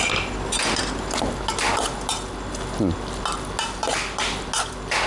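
A metal spoon stirring a wet minced raw-beef salad in a stainless steel pot, with irregular sharp clinks of the spoon against the pot's side.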